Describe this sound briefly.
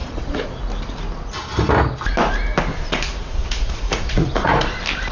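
Several separate knocks and clunks as the heavy domed ceramic lid of a tandoor is handled and set onto the oven.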